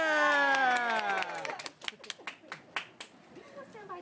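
A long drawn-out cheering "yeah" that falls in pitch, then, about two seconds in, a quick run of a dozen or so hand claps lasting about a second and a half before it goes quieter.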